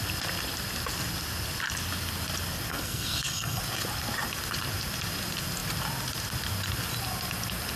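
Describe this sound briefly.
Hot oil sizzling and popping as chicken wings deep-fry in a wok over a wood fire, with scattered sharp crackles.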